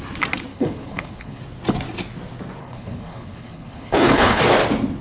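A few light clicks and knocks, then a loud rustling clatter about four seconds in that lasts about a second.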